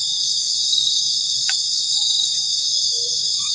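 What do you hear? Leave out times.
Night-time insect chorus.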